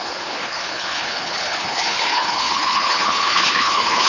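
Steady hiss of room noise in a large church, slowly growing a little louder, with one faint tone gliding slowly upward in pitch.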